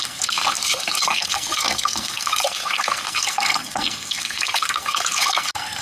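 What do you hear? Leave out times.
Water running from a hose into a part-filled plastic basin, a steady trickling splash, with irregular scraping clicks of a knife paring the skin off a tuber.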